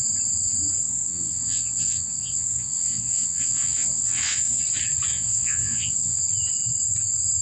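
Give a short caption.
Steady, high-pitched insect chirring, unbroken throughout.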